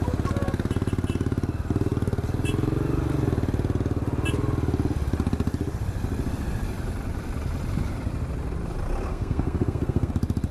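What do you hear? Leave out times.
Motorcycle engine and exhaust running under way, heard close up from the rider's own bike.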